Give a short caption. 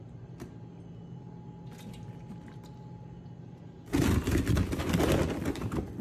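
A scoop digging into a woven plastic sack of flour.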